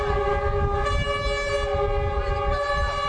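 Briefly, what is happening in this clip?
Lorry air horns blaring continuously and overlapping as a convoy of trucks approaches, over a low rumble of engines.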